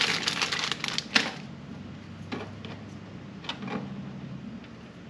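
Clear plastic tackle packaging crinkling and clicking as it is handled, a dense run of crackles for about two seconds that ends in one sharp snap, then a few light clicks as small terminal tackle is picked up.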